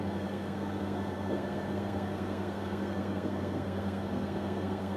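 Steady background hum and hiss of a room, with a low drone held on a fixed pitch and no distinct events.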